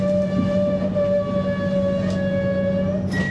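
A loud horn blast held steady for about three seconds, then cut over to a higher, thinner steady tone held for about two seconds, over the steady low hum of a moving train carriage.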